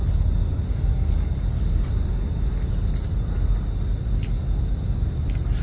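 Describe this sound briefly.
Crickets chirping steadily in a quick, regular high pulse over a low, steady rumble, with a few faint clicks now and then.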